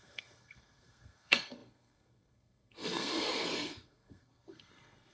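A person taking one long, hard sniff through the nose while bent over a table, as when snorting a line, lasting about a second a little past the middle. About a second in there is a single sharp tap.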